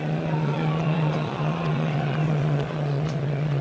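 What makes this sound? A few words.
crowd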